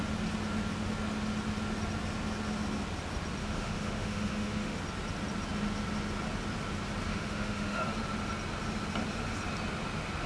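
A steady low hum over background noise, with faint men's voices near the end.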